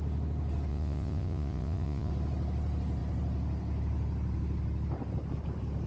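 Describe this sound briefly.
Engine of a small wooden passenger boat running steadily under way, a low, even drone, with water rushing along the hull.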